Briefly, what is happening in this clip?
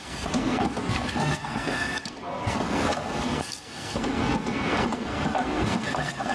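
Multi-spindle automatic screw-driving machine running its cycle: clicking and clattering of the spindles and screw feed.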